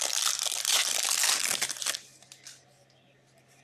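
Foil wrapper of a hockey card pack torn open and crinkled by hand, a loud crackling for about two seconds that then stops.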